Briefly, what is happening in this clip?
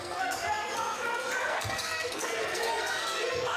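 A basketball bouncing on a hardwood court during live play, with players' and spectators' voices echoing in a large gym hall.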